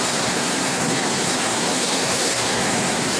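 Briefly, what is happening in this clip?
Bottle shrink-wrap packing line machinery running in a water bottling plant: a steady, dense, loud hiss with no clear rhythm.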